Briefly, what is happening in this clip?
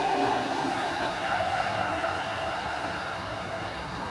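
Electric train passing on the tracks beside the path.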